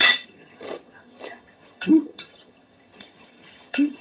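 Spoons and forks clinking and scraping on ceramic plates and bowls while eating, a few sharp clinks spaced about two seconds apart, with two short sounds close together near the end.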